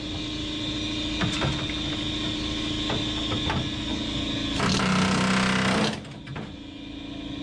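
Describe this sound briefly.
Pneumatic air hammer with a slotted panel cutter chattering through the car's trunk-floor sheet metal, running lighter and unevenly with clicks for most of the time.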